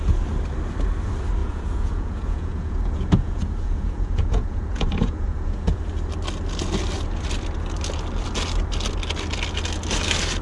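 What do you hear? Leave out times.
Small clicks, knocks and clatter of cookware and belongings being handled and set down, over a steady low rumble.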